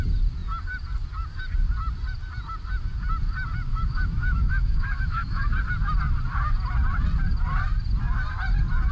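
A flock of Canada geese honking as a person walks toward them to flush them. It starts as scattered calls and grows into a dense, overlapping clamour from about halfway. Wind rumbles on the microphone underneath.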